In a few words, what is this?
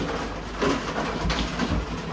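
canary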